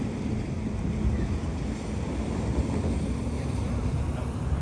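A motor vehicle engine running with a low, steady rumble and hum, mixed with wind buffeting the microphone.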